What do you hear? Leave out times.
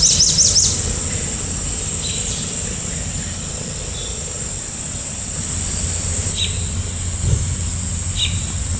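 Outdoor garden ambience.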